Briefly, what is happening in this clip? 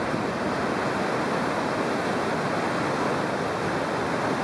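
Loud, steady roar of a big whitewater river rapid.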